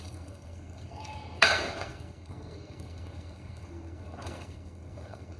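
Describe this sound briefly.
Wooden spoon stirring a simmering sauce in a stainless steel skillet.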